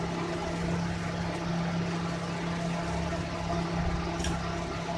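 A steady low hum under the drawing work, with one light click about four and a half seconds in as the plastic ruler is set down on the paper at a new angle.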